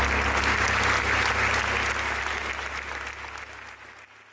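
Audience applauding, with a low steady tone underneath, fading out steadily until it is gone near the end.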